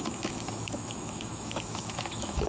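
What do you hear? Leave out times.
Birds feeding on scattered seed: irregular light pecking taps and scuffling, with a few short high chirps and occasional soft thuds, over a steady high-pitched hiss.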